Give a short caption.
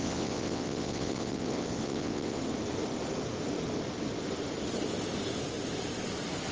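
Ocean surf breaking and washing over dark rocks.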